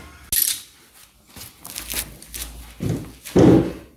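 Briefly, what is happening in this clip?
Handling noises of a plastic engine-oil jug being capped.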